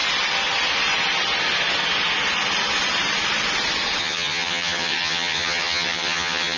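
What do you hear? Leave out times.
Band sawmill blade sawing lengthwise through a bayur (wadang) log, a steady, even hiss.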